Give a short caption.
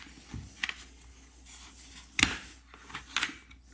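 Visor of an AGV Pista GP R motorcycle helmet being handled and fitted against the helmet shell: irregular plastic clicks, taps and rubs, a few of them sharp.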